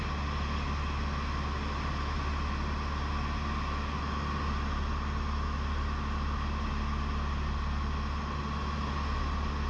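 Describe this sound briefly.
Cessna 152's Lycoming O-235 four-cylinder engine and propeller running steadily in flight: a constant, loud drone that holds the same pitch throughout.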